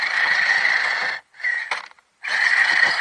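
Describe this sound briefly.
Redcat Barrage Gen2 RC crawler's electric motor and gears whining in short stop-start throttle bursts as it crawls over snow, with a longer unbroken run late on.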